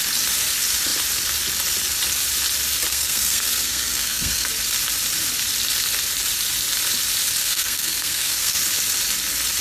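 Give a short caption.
Sliced meat frying in a pan on a portable gas stove: a steady sizzle.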